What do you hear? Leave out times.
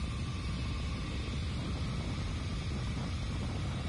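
Copper tube in-line cutting machine running in production: a steady, loud machine noise with a constant high whine, as the tube is fed through and the saw carriage works along its rack.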